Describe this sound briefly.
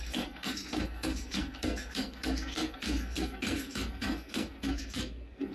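Xiaomi CyberDog 2 quadruped robot walking on a tile floor.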